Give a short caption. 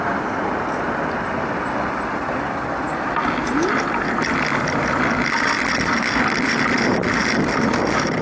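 Street traffic noise while the bicycle stands at a junction.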